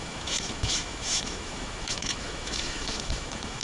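A few sharp, unevenly spaced computer keyboard and mouse clicks, two of them close together about halfway through, over steady background noise.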